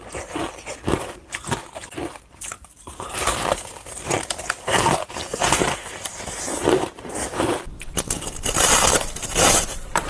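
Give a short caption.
Close-up biting and chewing of frost-covered ice: a dense run of crisp crunches and crackles.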